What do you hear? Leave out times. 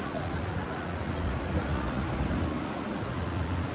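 Steady outdoor city street noise: an even, low rumble with hiss and no distinct events.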